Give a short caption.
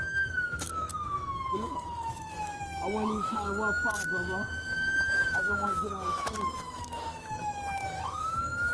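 Police car siren in a slow wail: each cycle climbs quickly, holds high.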